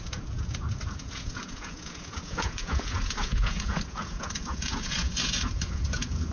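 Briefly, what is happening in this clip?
Dry tinder and twigs crackling and rustling as a small fire is lit and fed.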